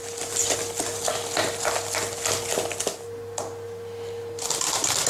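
Wire balloon whisk beating pastry cream and butter cream in a stainless steel bowl, the wires clicking against the metal. Scattered taps at first, then after a short pause, from about halfway through, fast, even whisking clicks.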